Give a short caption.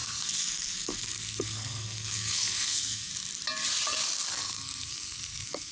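Dove, potatoes and peppers sizzling in a cast-iron Dutch oven, with a fork stirring in the pot and a knife cutting on a wooden cutting board. The sizzle swells and eases, broken by several sharp clicks from the utensils.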